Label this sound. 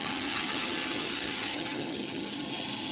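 fireworks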